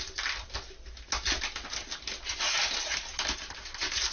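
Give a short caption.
The foil wrapper of a basketball trading card pack being torn open and crinkled by gloved hands: a dense crackling that comes in waves, with a few low knocks as the pack and cards are handled against the table.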